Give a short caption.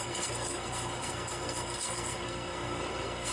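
Small paintbrush scrubbing and dabbing weathering pigment powder onto a hard plastic model body: faint scratchy strokes and light ticks.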